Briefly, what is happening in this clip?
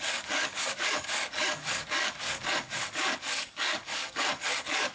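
Hand saw cutting through wood in steady back-and-forth strokes.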